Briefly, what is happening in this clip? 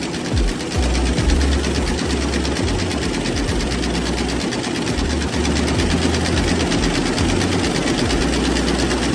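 Lässer MVD.73 schiffli embroidery machine running, a steady rapid mechanical clatter of its needle row stitching.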